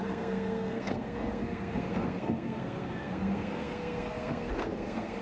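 Excavator's diesel engine running steadily as it digs, a constant hum with a couple of held tones and a few faint knocks.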